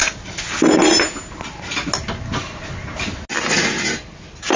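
Metal-on-metal clanks and clinks from hand tools and engine parts being handled. There is a loud clank with a brief ring about a second in, a few lighter clicks, and another loud clank near the end.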